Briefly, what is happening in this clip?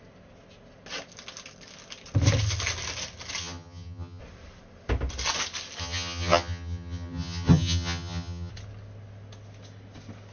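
Trading-card packs being torn open and their wrappers crinkled, with cards sliding and tapping against each other in gloved hands.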